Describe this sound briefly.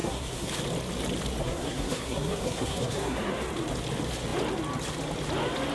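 A large motor yacht's twin inboard engines running with a steady low rumble while the boat is manoeuvred at the dock, with water noise and some wind on the microphone.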